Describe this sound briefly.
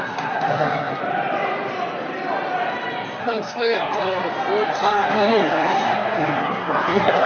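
Dodgeballs thrown and smacking off players and bouncing on a hard gym floor, under steady overlapping shouting and calls from many voices, echoing in a large hall.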